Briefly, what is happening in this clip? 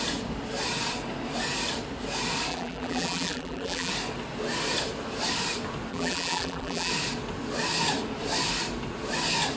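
UV flatbed inkjet printer running a print job.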